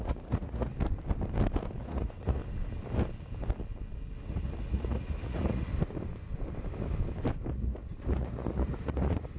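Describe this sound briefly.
Honda CBR600 F3's inline-four engine running as the motorcycle is ridden, under heavy wind buffeting on the helmet-mounted microphone.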